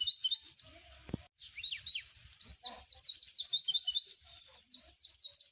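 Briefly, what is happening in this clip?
A white-eye (pleci) singing long phrases of rapid, high twittering notes, one after another with short pauses between.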